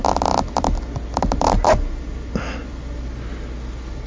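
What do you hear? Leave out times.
Hand sounds.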